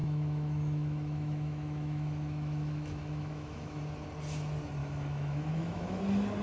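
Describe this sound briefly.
Pac-Tech rear loader garbage truck.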